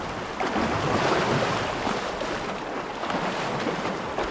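Elephants wading through shallow water, giving an uneven, continuous sloshing and splashing.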